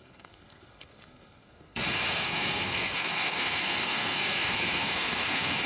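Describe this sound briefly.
Traxxas E-Maxx electric R/C monster truck driving, picked up through its onboard camera.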